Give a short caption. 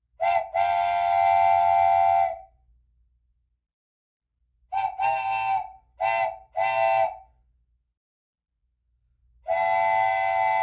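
Steam whistle blowing repeated blasts, each a chord of several tones.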